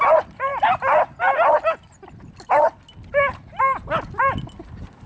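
Beagles barking in quick bunches of short, high, ringing yelps with a brief pause in the middle, hounds giving voice as they work a scent.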